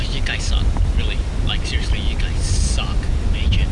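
A man whispering, heard as short breathy hisses and consonants, over a steady low rumble.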